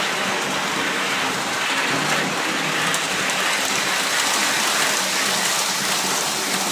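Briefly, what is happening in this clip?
Model passenger train running along the track.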